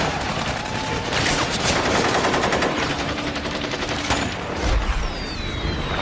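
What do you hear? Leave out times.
War-film battle soundtrack: dense automatic gunfire and rifle shots in rapid bursts.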